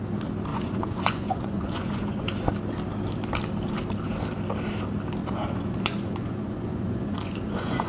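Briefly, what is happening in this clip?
Close-miked mouth sounds of a person eating rice and curry by hand.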